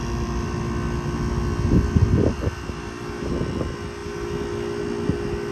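Outdoor air-conditioning condensing unit running with a steady mechanical hum, its condenser fan held off by the low-ambient fan cycle switch while head pressure climbs toward the 400 PSI cut-in. A few louder low rumbles come about two seconds in and again about three and a half seconds in.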